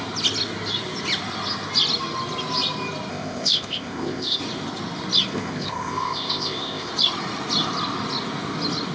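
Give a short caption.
Small birds chirping.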